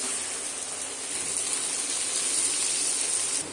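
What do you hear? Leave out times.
Chopped tomatoes and masala sizzling as they fry in hot oil in a pan.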